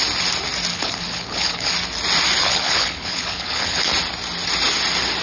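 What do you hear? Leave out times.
Plastic packaging crinkling and rustling under hands: a plastic mailer being opened and an air-cushion bubble-wrap sleeve being handled.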